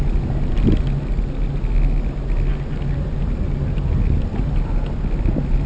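Wind buffeting the microphone of a camera mounted on a moving bicycle, with a steady low rumble from riding over the street.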